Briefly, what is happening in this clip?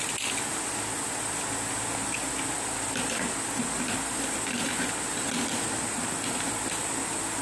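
Scattered sharp clicks and light metallic clinks of a metal carabiner keychain clip being handled and clipped onto a plastic fidget toy, over a steady background hiss.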